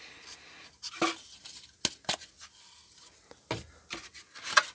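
Cardboard watch packaging handled and set down on a table: a faint rustle, then a few scattered light taps and short scrapes.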